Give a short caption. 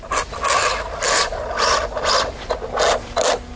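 3D-printed belt-drive RC buggy's electric motor and drivetrain whining in swells as it speeds up and slows on grass.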